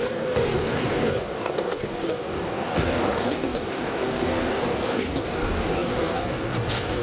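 Egg fried rice being stir-fried in a steel wok: a metal ladle scraping and pushing the rice around the pan, with a few sharp clinks of ladle on wok, over a steady noise.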